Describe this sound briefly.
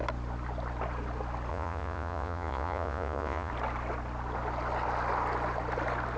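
Sea water washing and splashing against rocks over a steady low hum.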